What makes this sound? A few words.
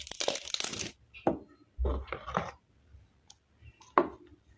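plastic wrap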